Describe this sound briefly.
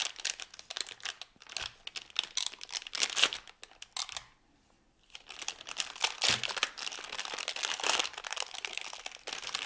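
Plastic hard-drive packaging crinkling and rustling in the hands as the drive is unwrapped. It comes in two long spells with a short pause between them.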